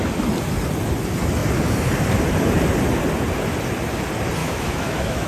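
Low surf breaking and washing up over wet sand, a steady rush that swells a little in the middle.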